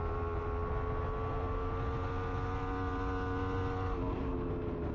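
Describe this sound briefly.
A vehicle engine running under way, its pitch slowly rising and falling with speed.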